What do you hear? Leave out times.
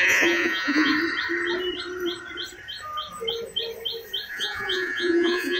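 Birds calling.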